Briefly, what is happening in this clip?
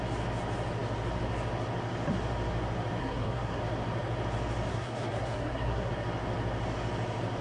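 Steady low machine hum, like a motor running nearby, with faint rubbing of a rag wiping linseed oil onto an oak paddle and a couple of small knocks.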